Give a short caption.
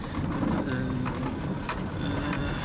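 Cabin noise of a car being driven: a steady low rumble of engine and tyres with a faint engine hum that drifts slightly in pitch. Scattered light clicks and short, faint high tones come and go over it.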